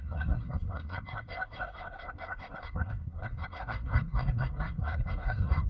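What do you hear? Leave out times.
A large flock of geese calling overhead: many short honks and yelps overlapping in a continuous chorus.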